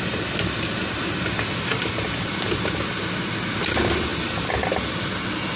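Steady hiss of a lit gas stove burner under a pot of cabbage leaves in water. A wooden spoon knocks and clicks lightly against the pot and leaves a few times, most clearly about three and a half and four and a half seconds in.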